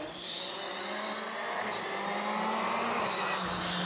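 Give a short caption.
Rally cars' turbocharged four-cylinder engines at full throttle, several cars passing one after another. Each engine note climbs through the gears and drops at every change.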